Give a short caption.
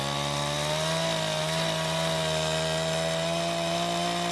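Chainsaw running at high revs, cutting wood.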